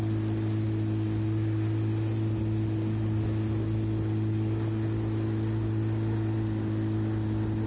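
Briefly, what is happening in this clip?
Evinrude E-TEC two-stroke outboard motor running steadily at cruising speed, a constant unchanging hum, under the rushing hiss of the wake and wind.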